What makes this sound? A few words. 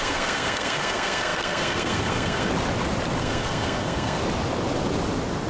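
ocean waves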